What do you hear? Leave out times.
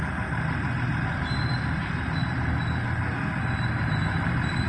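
Diesel multiple unit 8002 (PNR 8000 class, built by INKA) running steadily at idle: an even, low engine hum with no change in pitch.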